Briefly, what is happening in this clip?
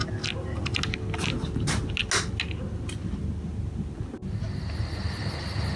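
Fingers handling small plastic doll-house pieces.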